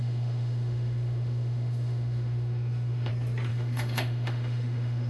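A steady low hum, with a few light clicks about three and a half to four and a half seconds in.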